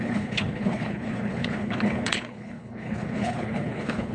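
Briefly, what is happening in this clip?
Pieces of petrified wood clinking and clacking against each other in a pile as they are handled, a few sharp knocks scattered through, over a steady low background hum.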